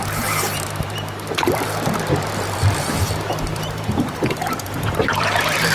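Small waves lapping against an aluminium boat's hull, under a faint low steady hum. Two sharp knocks, about a second in and about five seconds in.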